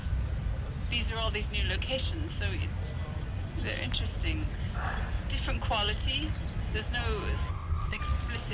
udo noll talks at Tuned City - Udo Noll talks at Tuned City
15 July, 15:57